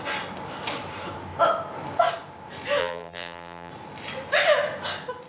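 A woman sobbing and gasping in short, high-pitched, catching cries. There are two clusters of about three cries each, starting about one and a half seconds in and again about four and a half seconds in.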